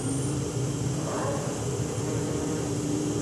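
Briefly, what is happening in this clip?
CNC woodworking router machine running with a steady loud noise.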